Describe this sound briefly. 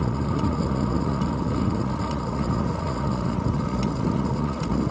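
Steady, loud rush of wind buffeting the microphone of a handlebar-mounted GoPro Hero 2 on a moving bicycle, mixed with road rumble from the tyres rolling on asphalt.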